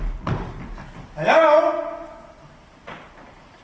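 Actor's footfalls thudding on a stage floor as he leaps. About one and a half seconds in comes a loud cry that rises in pitch and holds briefly, and a single knock follows about three seconds in.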